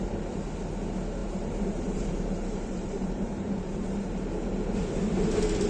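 Inside a moving tram: the steady rumble of the wheels on the rails and the running gear, under a constant low hum. About four and a half seconds in it grows a little louder and hissier, and a higher hum joins it.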